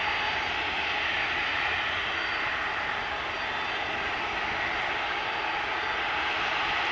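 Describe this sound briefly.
Boeing 787-9 twin-engine jet airliner on final approach, its engines giving a steady rushing drone with a faint high whine above it.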